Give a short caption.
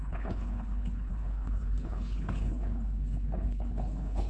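Spatula folding whipped cream with chopped nuts and candied fruit in a mixing bowl: quiet, irregular light taps and scrapes of the spatula against the bowl, over a low steady hum.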